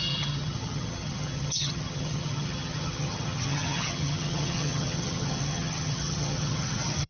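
Steady low outdoor background rumble, with a brief high chirp just after the start; the sound drops out suddenly near the end.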